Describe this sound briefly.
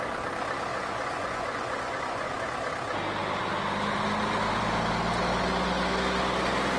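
Scania S650 V8 truck with an open exhaust pipe idling unevenly.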